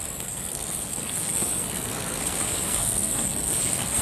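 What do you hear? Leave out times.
Steady rushing noise of wind and water, gradually getting louder.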